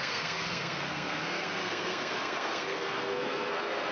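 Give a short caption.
Small electric motor of a 1:24-scale radio-controlled toy car.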